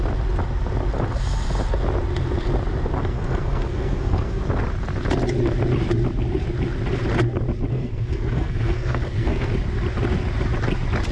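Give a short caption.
Heavy wind noise buffeting the microphone: a loud, steady rush with a low rumble and a steady hum underneath.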